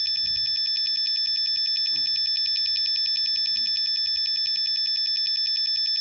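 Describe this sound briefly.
Walkera Devo F12E transmitter's buzzer giving a shrill, high-pitched beep that repeats very rapidly without a break while a button is held down to step a menu value.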